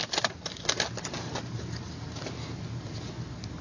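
Foil trading-card pack wrapper crinkling as cards are pulled out and handled: a few short sharp crackles in the first second and a half, then faint rustling.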